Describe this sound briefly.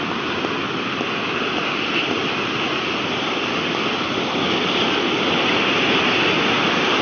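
Ocean surf breaking and washing through the shallows, foam hissing.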